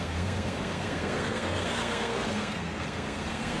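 A motor vehicle's engine running as it passes, over a steady hiss of road traffic.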